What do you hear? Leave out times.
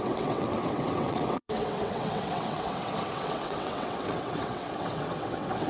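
Battery-powered LEGO City Passenger Train (60337) running along plastic track, its motor whirring and wheels clattering.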